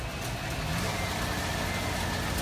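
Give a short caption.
Peterbilt 281 semi truck's diesel engine running steadily.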